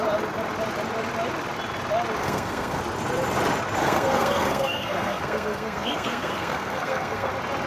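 Ashok Leyland Stag minibus running in city traffic, heard from inside the cabin: steady, loud engine and road noise, with voices talking underneath.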